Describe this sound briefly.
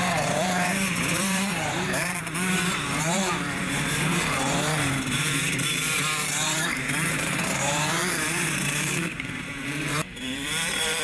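Motocross bike engines.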